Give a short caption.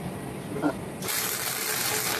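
Wire-feed welder laying welds on steel tubing, crackling and sizzling in three bursts.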